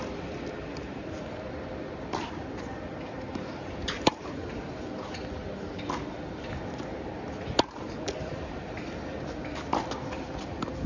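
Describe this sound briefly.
Tennis ball struck back and forth in a rally.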